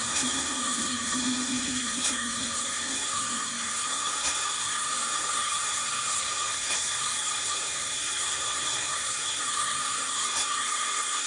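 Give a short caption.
CNC milling machine's spindle running steadily as an end mill cuts a circular pocket into an aluminium-alloy (Anticorodal) plate.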